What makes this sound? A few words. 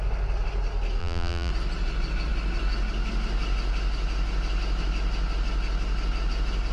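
bulldozer engine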